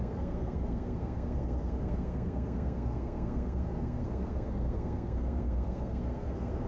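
Steady low rumble of background noise, even and unchanging, with most of its weight in the deep bass.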